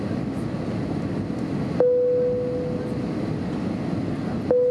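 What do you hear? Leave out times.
Steady low rumble of an Airbus A320-233's cabin on its descent to land, the airflow and IAE V2500 engine noise heard inside the cabin.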